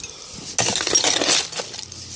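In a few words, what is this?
digging hoe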